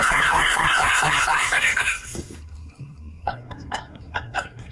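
A man laughing hard, a loud rapid run of 'ha' bursts that falls in pitch and dies away after about two and a half seconds. From about three and a half seconds in comes a thin, squeaky run of short high bursts, about five a second.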